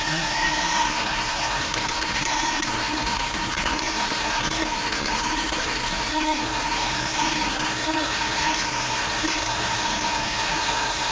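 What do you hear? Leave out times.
Electric motor and pusher propeller of a Sky Surfer v5 RC glider in flight, heard from a camera mounted on the plane: a steady whine over wind rush.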